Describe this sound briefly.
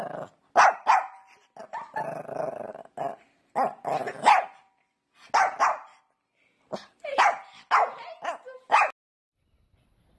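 Pekingese dogs barking in strings of short, sharp barks.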